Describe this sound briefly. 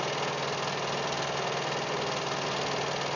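A film projector running, a steady, even mechanical noise with a constant hum.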